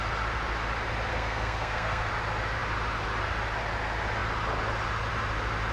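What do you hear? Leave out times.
Single-engine Cessna's piston engine and propeller droning steadily, heard inside the cabin on final approach.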